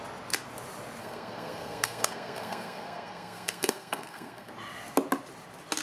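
Dry white granular material poured from a plastic tub into a plastic bowl: a steady hiss of pouring for the first few seconds, then a series of sharp taps and clicks as the tub is knocked to empty it.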